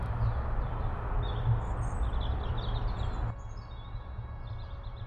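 Birds chirping over a steady outdoor background noise with a low rumble. About three and a half seconds in, the background noise drops suddenly while the chirping goes on.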